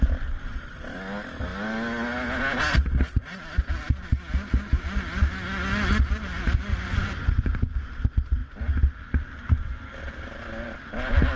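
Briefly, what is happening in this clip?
Off-road motorcycle engine ridden hard, its revs climbing and dropping again and again through gear changes, with wind buffeting the microphone and knocks from the bumpy track.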